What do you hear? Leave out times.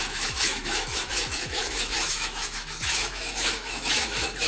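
Putty knife scraping residue off a clay brick wall in quick, repeated rasping strokes, cleaning the brick surface before tiling.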